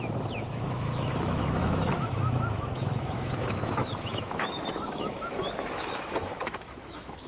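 Birds calling in short repeated rising chirps and quick high downward notes over a low steady rumble that fades out about two-thirds of the way through; one sharp click near the middle.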